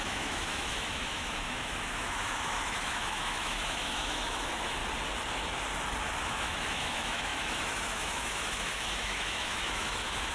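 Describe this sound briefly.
Road traffic passing on a wet street in the rain, tyres hissing on the wet surface as each vehicle swells up and fades away, over a steady low rumble.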